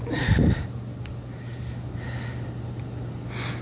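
A short, sharp exhale blowing straight onto the phone's microphone about half a second in, followed by two fainter breaths, over a steady low hum.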